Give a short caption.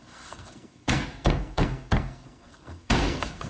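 Plastic upper cowl panel of a 2009 Honda Civic being seated at the base of the windshield: a series of knocks and thunks as its clips are pushed into their holes and the panel is pressed down by hand.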